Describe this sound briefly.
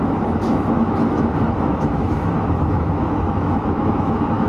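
Düwag TW6000 tram running at steady speed, heard from inside the car: a continuous, even running noise with no breaks.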